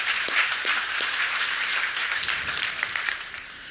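Congregation applauding: a dense patter of hand claps that thins out and dies away near the end.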